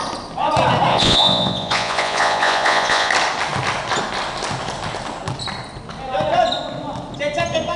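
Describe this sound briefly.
Basketball dribbled on a hardwood gym floor in play, with repeated sharp bounces echoing in a large hall under players' shouting voices.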